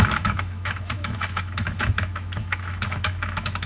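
Computer keyboard keys being typed: a run of irregular keystroke clicks, several a second, over a steady low hum.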